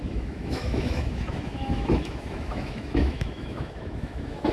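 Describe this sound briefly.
Wheels of a Hasnabad Local suburban electric train clacking over rail joints and pointwork, heard from inside the coach.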